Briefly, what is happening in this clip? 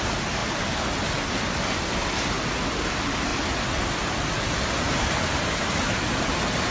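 Muddy floodwater rushing down a swollen river: a steady, even rush with no breaks.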